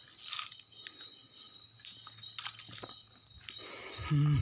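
Scattered footsteps and small clicks on a gritty, debris-strewn concrete floor, over a steady high-pitched whine.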